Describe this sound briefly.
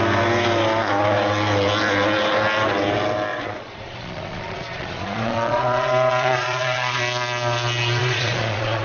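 Aprilia RS-GP MotoGP bike's big-bang V4 engine at racing revs, the pitch repeatedly falling and rising as the bikes brake into and accelerate out of corners.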